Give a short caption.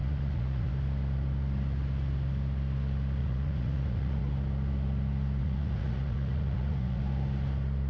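Aircraft engine droning steadily, an even low hum that holds the same pitch throughout.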